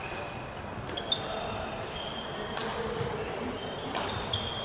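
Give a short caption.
Badminton rally: sharp strikes of rackets on the shuttlecock at irregular intervals, with many short, high squeaks of court shoes on the wooden floor.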